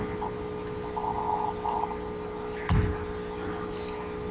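Low steady hum of the recording room with one sharp click of a computer keyboard key about three seconds in.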